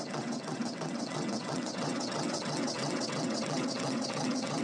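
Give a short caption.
Decor two-colour automatic rhinestone machine running a design: a fast, steady mechanical clatter as its head picks up and places hotfix rhinestones from the spinning hoppers.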